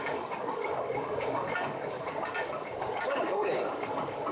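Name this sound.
fabric machine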